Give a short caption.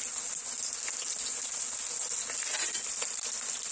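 Two meat-filled çiğ börek turnovers frying in hot oil in a pan: a steady sizzle with many small crackles and pops.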